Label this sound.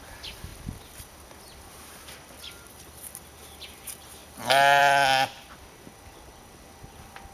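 sheep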